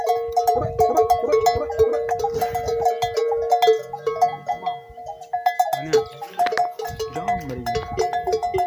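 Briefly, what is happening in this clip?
Metal neck bells on camels clanking over and over, each strike ringing at one of two steady pitches.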